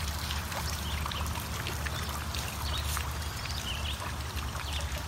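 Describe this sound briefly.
Water from a tiered garden fountain splashing and trickling steadily into its basin, over a steady low rumble.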